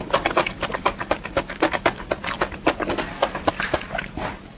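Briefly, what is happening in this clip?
Close-up eating sounds: crunching and chewing crisp, spice-coated fried enoki mushrooms and skewered foods, with dense crackling bites and wet mouth sounds.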